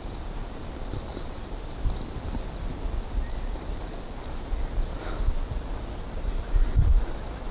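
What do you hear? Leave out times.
Steady high-pitched chorus of insects.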